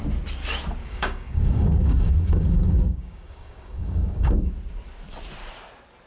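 Handling noise from a handheld camera being carried into a small room: a low rumbling and rubbing, with a few sharp knocks and scrapes. It fades away near the end.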